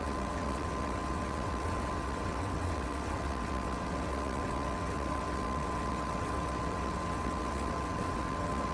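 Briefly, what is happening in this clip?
2014 Payne PH13 2.5-ton heat pump outdoor unit running steadily in heat mode.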